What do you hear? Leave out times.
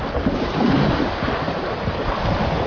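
Small waves lapping onto a sandy shore, with wind buffeting the microphone.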